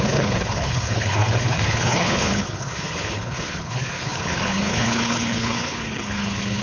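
Several demolition derby pickup trucks' engines running and revving, their pitch rising and falling as the trucks accelerate and spin their wheels in the dirt.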